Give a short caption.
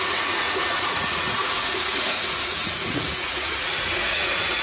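Electric winch running, its motor and reduction gearbox giving a steady whine of several held tones while the drum spools steel wire rope on, with a dense run of small clicks as the rope winds.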